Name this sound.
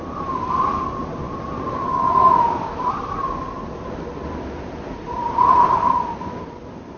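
static noise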